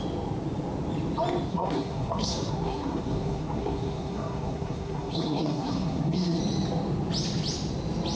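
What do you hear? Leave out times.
Large-billed crow giving a string of strange, short calls.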